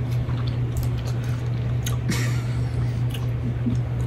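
A person chewing a soft, chewy mochi candy with the mouth closed: faint scattered wet mouth clicks and smacks over a steady low hum.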